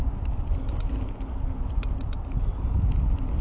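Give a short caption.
Mountain bike rolling over a dirt singletrack: a steady tyre rumble with many small rattling clicks from the bike.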